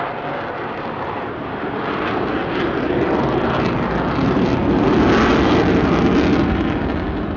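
Avro Vulcan bomber's four Rolls-Royce Olympus turbojets during a close flypast: a loud jet noise that builds to a peak about four and a half to five and a half seconds in, then begins to fade.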